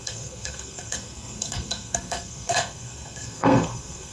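Plastic top of a Karizma ZMR fuel pump being worked out of its metal canister by hand: a run of small, faint, irregular clicks and ticks, with a louder rustling scrape about three and a half seconds in.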